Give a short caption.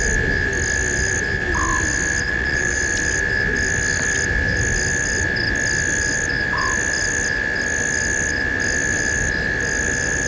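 Night chorus of insects and frogs.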